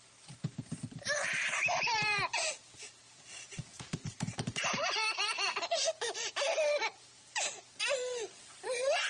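Baby laughing hard in several bursts, with short pauses between them.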